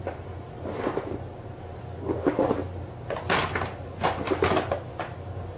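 A series of irregular knocks and bumps, about half a dozen, the loudest about two and a half and three and a half seconds in.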